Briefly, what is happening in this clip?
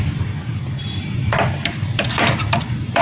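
D-size batteries being pushed and seated into the plastic battery compartment of an automatic aerosol dispenser: a string of short sharp clicks and knocks.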